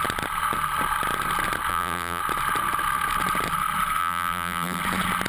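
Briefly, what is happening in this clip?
Dirt bike engine running steadily at cruising speed on a gravel road, heard up close from the bike itself.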